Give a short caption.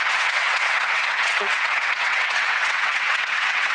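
An audience applauding steadily, a dense even clapping that holds for the whole stretch.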